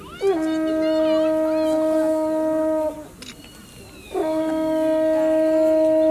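Brass horn blown to call the deer to gather: two long held notes on the same pitch, each about two and a half seconds, with a short pause between.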